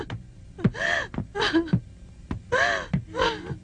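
A woman's voice gasping and moaning: high-pitched arching cries that come in pairs, with short pauses between them.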